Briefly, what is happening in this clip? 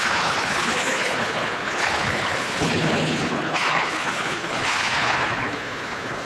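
Ice hockey play on a rink: skates scraping the ice under a steady rush of noise, broken by about five sharp cracks and thuds of sticks, puck and boards.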